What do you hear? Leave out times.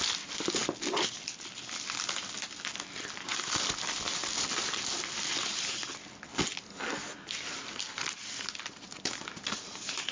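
Plastic bubble mailer crinkling and rustling as it is pulled open and handled, with scattered sharp clicks.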